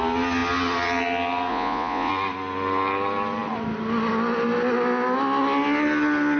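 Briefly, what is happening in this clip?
Sport motorcycle engine running at high revs as the bike rides through a corner.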